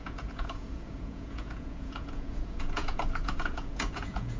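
Typing on a computer keyboard: irregular runs of quick key clicks, faint at first, then a denser, louder burst of keystrokes about three to four seconds in.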